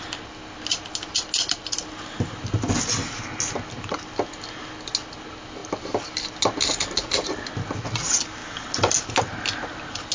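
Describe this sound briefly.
Tiny screws, nuts and a small metal robot chassis being handled on a cutting mat: irregular light clicks and taps of small metal parts, coming in scattered clusters.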